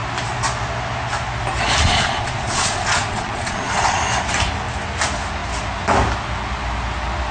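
A few scattered light knocks and clicks over a steady low hum, with a dull thud about two seconds in and a single sharper knock, the loudest, about two-thirds of the way through.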